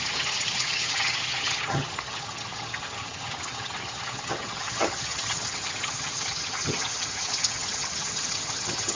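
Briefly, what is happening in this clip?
Chicken, potato chunks and green onion sizzling in a stainless steel frying pan.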